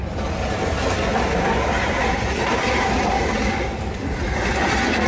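Plate-loaded weight sled sliding across stone paving tiles, its steel runners giving a continuous scraping rumble as it is hauled and pushed.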